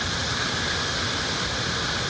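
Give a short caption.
Boeing C-17 Globemaster III's four Pratt & Whitney F117 turbofan engines running steadily as the aircraft taxis slowly. The jet noise is loud and even.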